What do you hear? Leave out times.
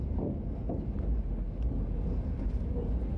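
Trans-Siberian Railway passenger train running along the track, heard from inside the carriage as a steady low rumble with a few sharp clicks.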